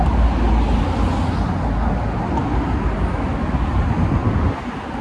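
Steady rush of road traffic passing close by, with a deep rumble underneath; it eases slightly near the end.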